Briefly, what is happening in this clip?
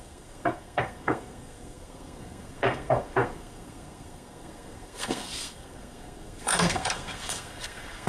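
Sharp crunches and knocks.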